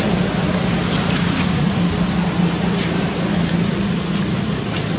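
A steady low mechanical hum, like a motor running, over a broad background hiss, with a few faint scattered ticks.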